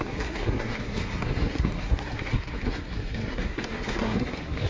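Mountain bike descending a rough technical trail: the bike rattling and knocking over bumps, with wind noise on the microphone.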